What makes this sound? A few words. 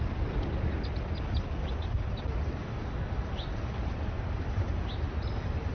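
bird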